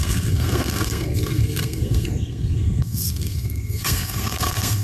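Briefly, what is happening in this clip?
Hands digging into wet mud and pulling out clods of soil.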